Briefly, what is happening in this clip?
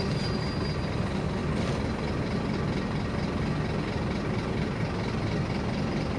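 Scania OmniLink CK270UB city bus heard from inside the passenger cabin, running with a steady low drone of engine and road noise.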